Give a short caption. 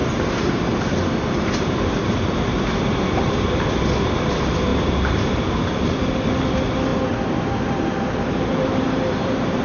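Street noise: a steady rumble of moving traffic.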